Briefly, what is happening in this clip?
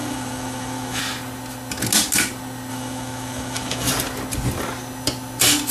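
Scattered sharp clicks and knocks of plastic and metal parts of a cassette deck being handled during reassembly.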